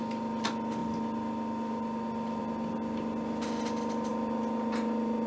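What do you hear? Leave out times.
Electric motor of a Pfaff 335 industrial binding sewing machine running with a steady hum while the machine is not yet stitching, with a few separate clicks.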